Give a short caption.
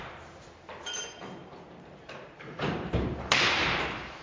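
Steel Clip-Lok clips being snapped shut over the edges of a plywood box's panels: about a dozen sharp knocks and clacks at irregular intervals, some in quick pairs, each ringing on briefly afterwards.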